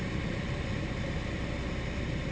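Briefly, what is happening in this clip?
Turner T-40 light aircraft's piston engine and propeller droning steadily in level flight, heard from inside the cockpit.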